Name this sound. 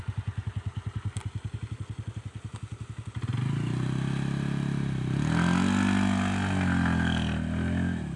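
scooter engine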